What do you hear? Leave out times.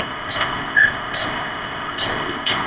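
Irregular light clicks and taps from hands striking together while signing, about a dozen, most with a brief high ring.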